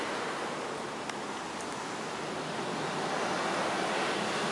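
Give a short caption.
Road traffic passing on a street.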